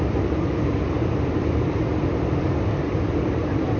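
Steady rushing noise of a swollen, fast-flowing flooded river, even and unbroken.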